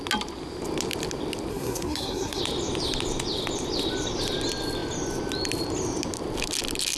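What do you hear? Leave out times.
A pan of nurungji and green onion simmering on a camping gas stove, bubbling with scattered crackles and pops.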